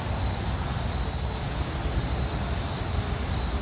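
Crickets chirping: short high chirps of one steady pitch, about twice a second, over a faint low background rumble.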